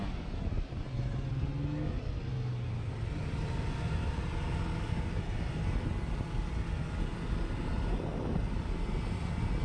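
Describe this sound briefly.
Polaris Indy snowmobile engine running under way.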